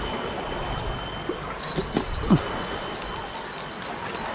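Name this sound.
insect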